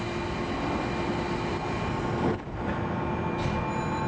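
Running noise heard inside a moving electric commuter train car: wheels on rails and traction equipment, a steady rumble with a steady hum in it. It swells briefly and dips about two and a half seconds in.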